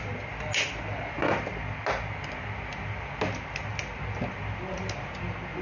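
Light clicks and taps of small parts being handled: a jumper wire, a plastic DC jack adapter with a screw terminal, and a small screwdriver. There are about five clicks spread unevenly, the loudest about half a second in, with a pair close together just after, over a faint steady low hum.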